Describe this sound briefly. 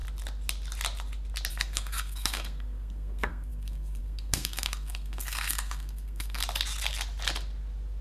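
Gold foil wrappers being peeled and crinkled off small squares of milk chocolate, in several separate crackly bouts, one per square. Between bouts come a few light single taps as the bare chocolate squares are set down on a wooden cutting board.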